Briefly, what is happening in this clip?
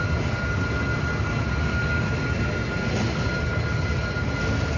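Diesel locomotive running with a steady low rumble and a thin, constant high tone over it.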